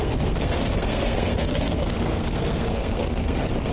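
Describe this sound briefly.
Gas-turbine race boat (Caterpillar turbine, Arneson drive) running steadily underway, loud, with a thin high whine above the rush. Wind buffets the microphone.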